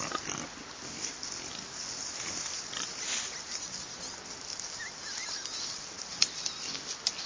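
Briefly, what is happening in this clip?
Wild boar and striped piglets rooting through dry leaf litter.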